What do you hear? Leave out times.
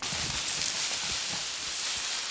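Mountain bike foley.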